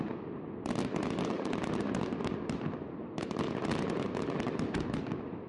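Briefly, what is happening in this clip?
Aerial fireworks shells bursting in a rapid, continuous barrage of sharp bangs.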